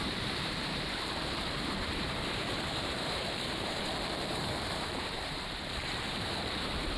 仁愛村, Nangan Township - sound of the waves
sound of the waves, On the beach